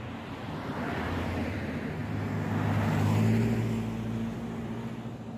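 A road vehicle passing close by: engine hum and tyre noise swell to a peak about three seconds in, then fade away.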